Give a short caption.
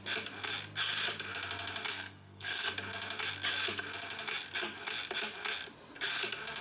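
Rotary dial of an AT&T WE 337 candlestick telephone dialling a number.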